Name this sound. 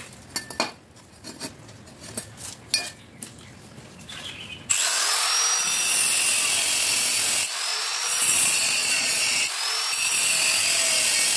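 angle grinder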